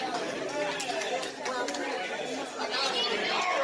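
Crowd chatter from a roomful of square dancers in a large hall, with many voices talking over one another. The voices grow louder near the end.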